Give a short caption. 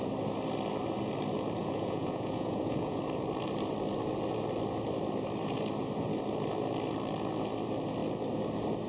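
Large transport helicopter hovering overhead: steady rotor and turbine noise at a constant level.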